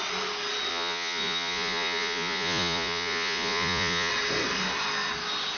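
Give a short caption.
Handheld burnishing machine with a non-woven abrasive drum, finishing a stainless steel tube.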